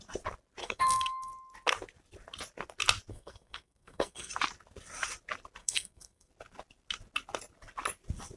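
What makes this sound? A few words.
chewing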